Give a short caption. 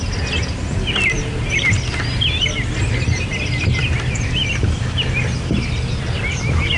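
Small birds chirping and twittering again and again, over a low steady rumble.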